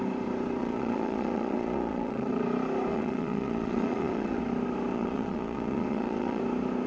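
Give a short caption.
Engine of the vehicle being ridden, running steadily along a dirt road, its pitch rising and falling slightly with the throttle.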